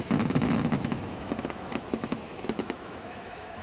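Aerial fireworks bursting overhead: a dense run of sharp crackles and pops that thins out and dies away by about three seconds in.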